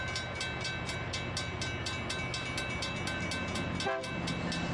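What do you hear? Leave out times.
Federal Signal mechanical railroad crossing bell ringing with steady, evenly spaced strikes. Over it, an approaching train's locomotive horn sounds two long blasts, a short one and a final long one, the standard signal for a grade crossing.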